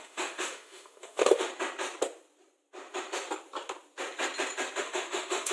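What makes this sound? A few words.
rag scrubbing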